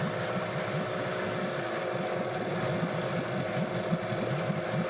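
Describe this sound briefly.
Yamaha 8 hp outboard motor catching and running steadily with a rapid, even beat. It is a motor that will only keep running with some choke, which the mechanic puts down to either worn fuel-pump diaphragms, common on this model, or a dirty carburettor.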